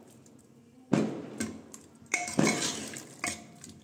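About five sharp firecracker bangs at irregular intervals, each dying away over half a second. Mixed with them, a steel ladle clinks against an aluminium pressure cooker with a short metallic ring.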